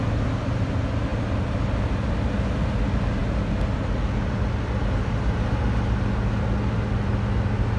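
Ship engine droning steadily, with a hiss of wind and water over it; a second, higher hum joins about a second in.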